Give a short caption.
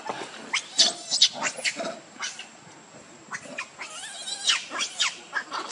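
Young pig-tailed macaques giving short, high-pitched squeals and chirps in quick succession, some rising in pitch, with the loudest calls coming later on.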